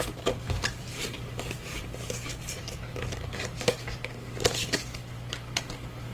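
Soft rustling and crinkling of a Pokémon booster pack's foil wrapper and trading cards being handled: a scatter of brief scrapes and crinkles, with a denser crinkle near the end, over a faint steady low hum.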